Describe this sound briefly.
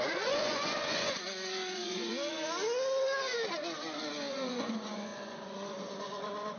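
Aston Martin One-77's V12 engine revving.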